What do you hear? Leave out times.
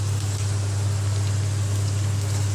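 Chopped garlic frying in hot oil in a kadhai: a soft, steady sizzle with scattered small crackles over a low steady hum.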